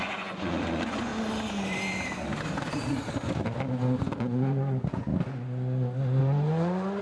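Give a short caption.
Škoda Fabia R5evo rally car's turbocharged four-cylinder engine revving hard at full attack, its pitch climbing through each gear and dropping at every upshift. There are several runs.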